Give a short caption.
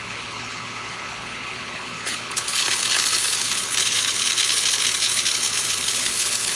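Arc welding on a steel corner post.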